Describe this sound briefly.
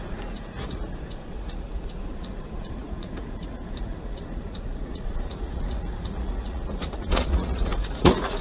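Dash-cam cabin audio of a vehicle driving.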